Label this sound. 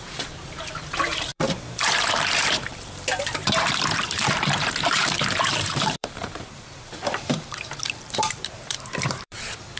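food preparation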